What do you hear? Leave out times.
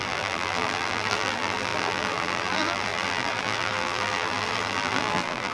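Diesel tractor engine running steadily.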